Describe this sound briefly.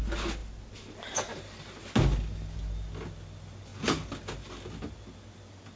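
Cardboard hobby boxes being pulled out of a shipping case and set down on a table: a series of knocks and thuds.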